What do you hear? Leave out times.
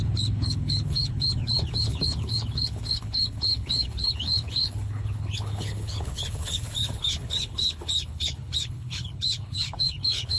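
Newly hatched ducklings peeping.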